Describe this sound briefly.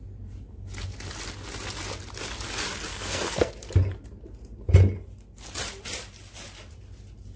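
Clear polythene wrapping crinkling and rustling as a metal impulse bag sealer is pulled out of it.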